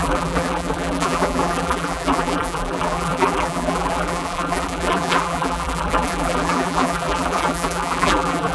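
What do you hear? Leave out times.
Steady heavy rain with many individual drop ticks.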